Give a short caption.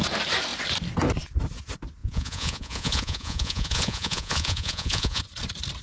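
Hands working wiring in a jet ski's engine compartment: irregular rustling, scraping and knocking of cables, plastic wire loom and trim.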